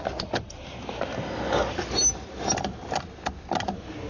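Irregular plastic clicks and knocks as a headlight combination switch stalk with a fog light switch is slid and seated into its housing on the steering column.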